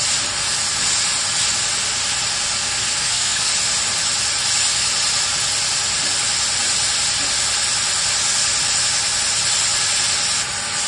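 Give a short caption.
Pressure washer running steadily: the high-pressure water jet hissing as it sprays, over the even drone of the washer's pump motor.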